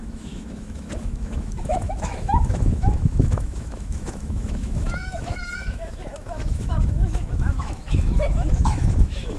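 Camera microphones carried at a run, picking up a steady low rumble and uneven thudding of footsteps and handling. Children's high voices call out now and then, with a high-pitched shriek that rises and falls about five seconds in.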